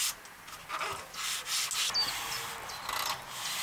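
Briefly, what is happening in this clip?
Irregular rubbing and scraping noises with occasional clicks from hands handling a racing bicycle's wheels and frame.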